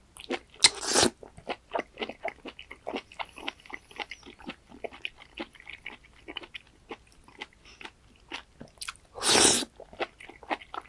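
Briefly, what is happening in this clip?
Close-up mouth sounds of someone eating raw baby squid in sauce: steady wet chewing with quick clicks and smacks.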